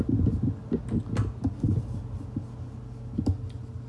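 Scattered light clicks and soft taps of a computer mouse being clicked and dragged on a desk during brush strokes, at an uneven pace over a steady low hum.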